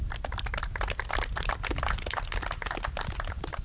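Applause from a small group: dense, irregular hand claps with a low rumble underneath.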